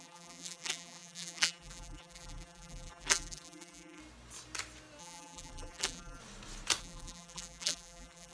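Playing cards dealt one at a time from the hand onto a pile on a table mat, each card giving a short crisp click, one every second or so.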